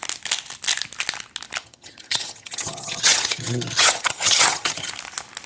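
Foil wrapper of a baseball trading-card pack crinkling and tearing as it is ripped open by hand: a dense run of crackles, louder in the second half.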